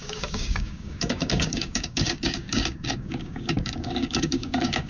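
Rapid, irregular clicks and taps from about a second in, as the aluminium arms of a Thule Elite G2 bike rack are handled and fitted into their plastic wall mounts.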